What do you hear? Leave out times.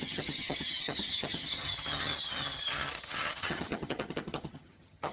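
Aerial fireworks firing in rapid volleys: dense pops and crackling mixed with falling whistles.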